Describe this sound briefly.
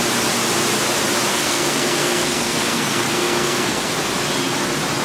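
Steady, loud rushing hiss of falling water, with no separate splashes or strokes.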